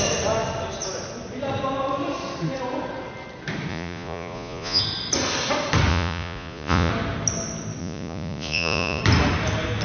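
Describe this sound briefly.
A basketball bouncing on a hardwood court in a large indoor hall.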